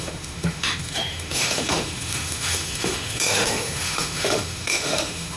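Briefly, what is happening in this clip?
Steel spatula stirring and scraping spiced mashed potato filling around a steel kadhai, with irregular clinks and scrapes of metal on metal.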